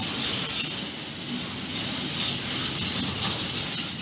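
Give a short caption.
Empty intermodal container flat wagons of a freight train rolling past at speed, a steady rumbling rattle of wheels on rail with a hissing edge and occasional clacks.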